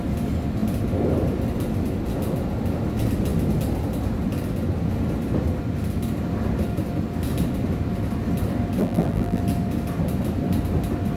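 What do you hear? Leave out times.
Interior running noise of a Korail 331000-series electric commuter train cruising between stations: a steady rumble of wheels on rail with scattered clicks.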